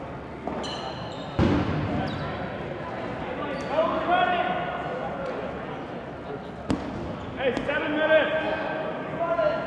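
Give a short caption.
Voices calling out across a large echoing gymnasium, with several sharp thumps of dodgeballs bouncing on the hardwood floor spread through.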